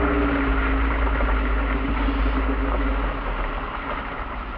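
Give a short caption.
Kia Sportage's engine running as it drives slowly over a dirt track, heard from inside the cabin, its pitch rising and falling a couple of times with the throttle.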